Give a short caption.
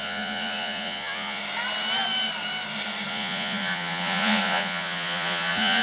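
Six small brushless motors of a JAF hexacopter, turning 11x5-inch propellers, hovering with a steady propeller hum and a motor whine whose pitch wavers as the throttle corrects. It grows louder.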